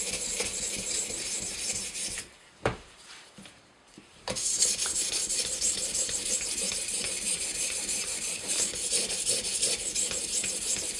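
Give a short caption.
A 600-grit sharpening stone on an Edge Pro's guided arm stroked back and forth along the CTS-20CP steel edge of a Spyderco Paramilitary 2 knife, a steady gritty scraping.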